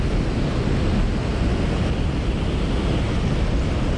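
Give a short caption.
Steady loud rush of fast-flowing shallow river current, with a deep rumble underneath.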